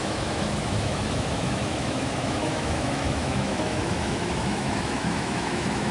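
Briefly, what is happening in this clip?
Mountain river rushing and splashing over boulders in small cascades, a steady, unbroken rush of water.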